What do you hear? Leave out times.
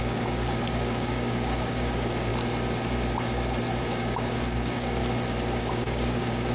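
Aquarium pump running with a steady hum, and water bubbling with faint crackling and a few small clicks.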